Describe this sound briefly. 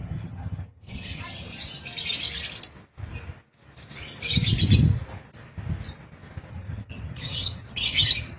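Lovebirds giving short, shrill chirps in scattered clumps.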